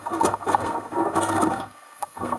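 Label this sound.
songbird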